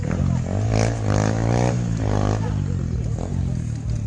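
Motorcycle engine revving during an off-road run, its pitch rising and falling, with two stronger swells in the middle.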